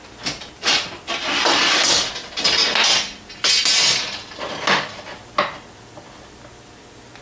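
Aluminum angle rail clinking and scraping against the metal of the CNC table as it is worked loose and slid out from under the V-groove bearings. A run of sharp metallic clatters stops about five and a half seconds in.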